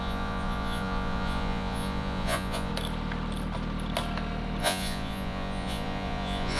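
TYM T264 compact tractor's diesel engine running steadily while pulling a seed planter, with four sharp metallic clicks and rattles from the planter, the loudest about four and a half seconds in.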